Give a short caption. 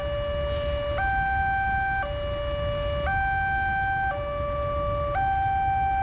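Railway level-crossing alarm sounding from its loudspeaker.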